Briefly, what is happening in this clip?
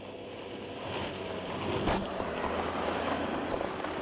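Audi Q7 SUV driving slowly past on a dirt track.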